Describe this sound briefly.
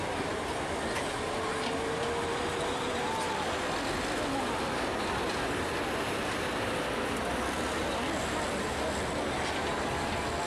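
Semi truck's diesel engine under full load, running loud and steady as it drags a weighted pulling sled down a dirt track, with a crowd's voices underneath.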